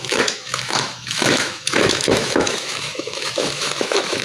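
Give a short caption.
Thin plastic bag and packing tape crinkling as a taped parcel is handled and pulled open, in irregular crackles.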